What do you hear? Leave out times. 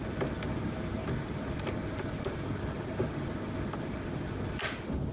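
A pick and tension wrench working the pins of a Tesa T60 dimple lock cylinder.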